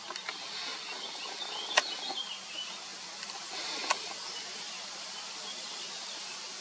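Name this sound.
outdoor ambience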